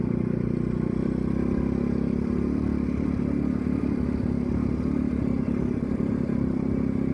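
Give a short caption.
Motorcycle engine running steadily at riding speed.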